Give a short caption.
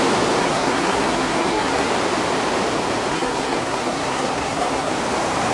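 Fast, swollen floodwater of a river in flood rushing past the bank and through trees, a steady loud rush of water with no breaks.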